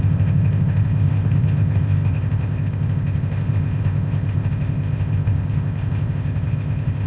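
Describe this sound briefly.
Imation SuperDisk LS-120 drive running steadily as it writes to a 720K floppy disk: an even, low hum with no breaks, the slow write still under way.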